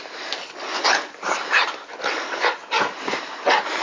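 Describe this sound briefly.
Puppies snuffling and breathing right at the phone in quick, irregular bursts, with fur brushing against the microphone.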